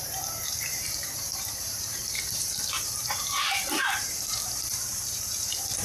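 Oil sizzling gently in a frying pan around pieces of vegetarian mock mackerel and tofu, with scattered small pops. There is a brief louder sound about four seconds in.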